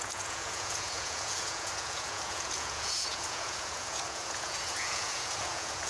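Steady rain falling, a constant hiss with scattered small drop clicks, and a short louder hiss about three seconds in.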